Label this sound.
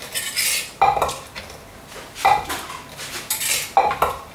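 mortar and pestle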